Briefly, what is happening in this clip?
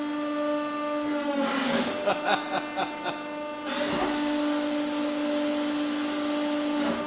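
Hydraulic press pump whining steadily as the ram drives down onto soft plasticine.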